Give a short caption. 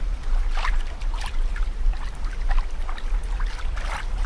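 Water bubbling and sloshing.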